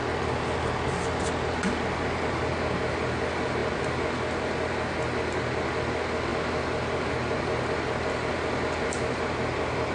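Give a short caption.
Electric nail drill (e-file) running at a steady speed while its fine bit cleans up the edge of a nail, a constant motor hum with a thin steady whine.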